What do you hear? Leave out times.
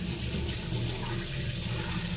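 A newly installed wall-mounted kitchen faucet running a steady stream into a stainless steel sink.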